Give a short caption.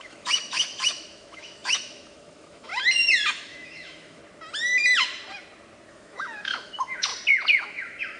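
Superb lyrebird singing: a long run of loud, varied phrases in short bursts with brief pauses between them, with sweeping rising and falling whistles, sharp squawks and a quick falling series of notes.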